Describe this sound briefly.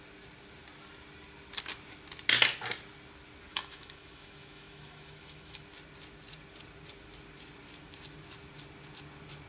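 Coloured pencil tip tapping and scratching on a grainy paper sheet while dotting in colour.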